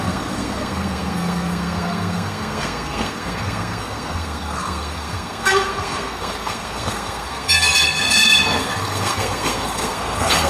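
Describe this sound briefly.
A Bombardier CR4000 tram sounds its warning horn as it approaches on street track.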